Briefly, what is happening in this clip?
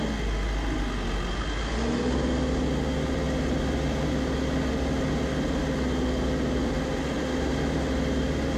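New Holland B95 backhoe loader's diesel engine running under load as the machine drives with a loaded bucket and pushes dirt.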